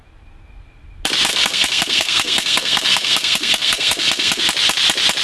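Suppressed LMT AR-15-type rifle emptying a 30-round magazine in rapid, evenly spaced shots, about five a second, starting a little over half a second in.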